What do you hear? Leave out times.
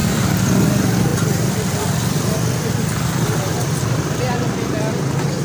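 Busy street-market ambience: a steady low rumble of road traffic and engines running close by, with crowd chatter underneath.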